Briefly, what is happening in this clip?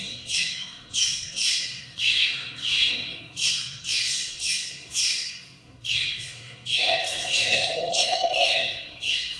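Budgerigar chicks in the nest box chirping.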